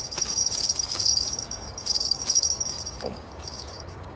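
Insects trilling in steady high-pitched tones, swelling louder twice, with a few faint clicks.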